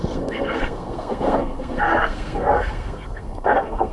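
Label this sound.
laughter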